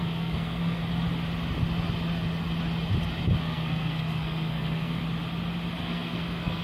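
Motorboat engine running with a steady low drone over a background rush, with one short thump about three seconds in.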